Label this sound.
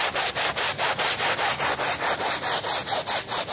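scrubbing brush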